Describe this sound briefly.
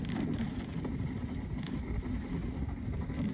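Dog sled running over a packed-snow trail behind its team: a steady rough rumble and scrape from the runners, uneven in level, with a few sharp knocks.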